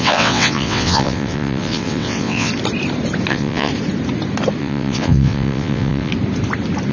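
Bare hands digging in soft wet mud and shallow water, squelching and splashing, with scattered sharp clicks and one heavier thump about five seconds in.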